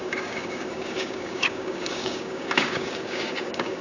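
Light clicks and taps of a plastic Lego truck being handled and set down on a table, a few scattered knocks with the loudest near the end, over a faint steady hum.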